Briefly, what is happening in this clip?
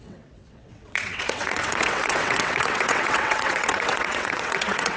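Audience applauding.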